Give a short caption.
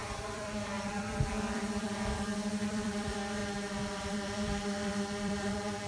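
Quadcopter drone's propellers buzzing steadily in flight, one even pitched hum.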